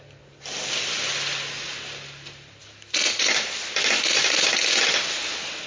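PolarStar HPA airsoft rifle firing on full auto: a short burst of rapid shots about three seconds in, then a longer burst of about a second.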